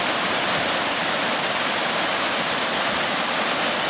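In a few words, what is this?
waterfall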